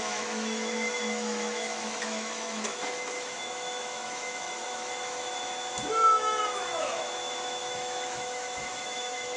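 Vacuum cleaner running steadily, a constant whooshing hum with a whining tone. About five and a half seconds in, a short wavering sound sweeps down in pitch over the hum.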